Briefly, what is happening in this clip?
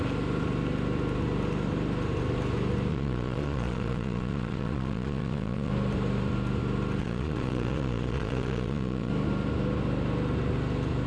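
Kohler Courage engine of a Toro LX460 lawn tractor running at a steady pitch while the tractor is driven along.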